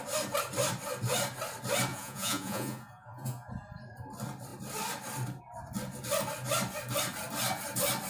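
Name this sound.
hand saw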